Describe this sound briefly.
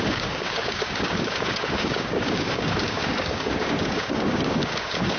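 Continuous crunching and rattling of a wheeled dog cart rolling over a leaf-strewn gravel trail, with running footsteps through dry leaves and wind buffeting the microphone.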